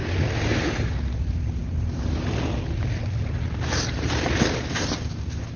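A stick broom sweeping dry leaves over sand, with a run of louder rustling strokes about four to five seconds in, over steady wind and small waves.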